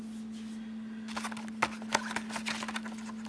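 Plastic blister-pack packaging and paper leaflet being handled, crinkling in a cluster of crackles and clicks about one to two and a half seconds in, over a steady low hum.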